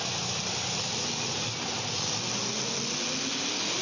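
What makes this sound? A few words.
monster truck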